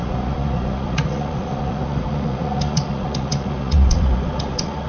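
Computer mouse clicking, about nine short clicks, mostly in quick pairs in the second half, over a steady low hum. A dull low thump about three quarters of the way through is the loudest sound.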